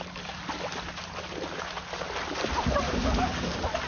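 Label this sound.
wading splashes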